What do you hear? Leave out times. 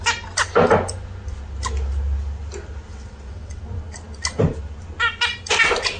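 Caged budgerigars and a zebra finch chirping: short, sharp calls in scattered clusters.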